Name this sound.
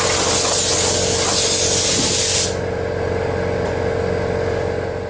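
compressed air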